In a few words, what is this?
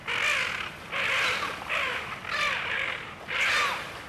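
bird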